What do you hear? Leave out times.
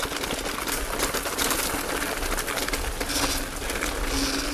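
Mountain bike rolling along a dirt forest trail: tyres crackling over dry leaves and the frame rattling over bumps.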